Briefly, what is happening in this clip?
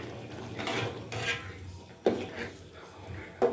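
Metal ladle stirring fish stew in a wok, scraping against the pan with a few sharp clanks.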